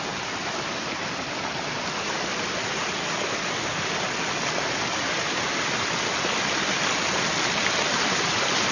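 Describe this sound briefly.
Flowing water of a stream, a steady rushing hiss that grows steadily louder as it is approached.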